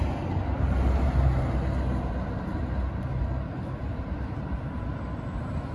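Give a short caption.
Road traffic passing on a multi-lane highway.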